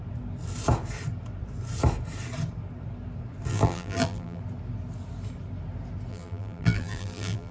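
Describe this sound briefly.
A chef's knife slicing an onion on an end-grain wooden cutting board.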